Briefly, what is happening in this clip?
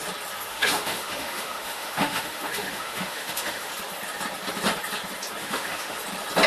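Plastic-wrapped paper flag bunting being handled and unpacked: a steady crinkling rustle broken by many small clicks and knocks.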